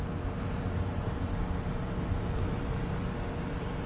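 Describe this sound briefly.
Steady rumble and constant electric hum of a Mexico City Tren Ligero light rail car on the move.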